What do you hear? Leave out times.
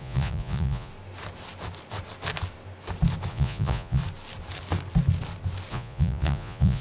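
Very long fingernails scratching and rubbing fast through hair and scalp, a dense, uneven run of short scratchy strokes.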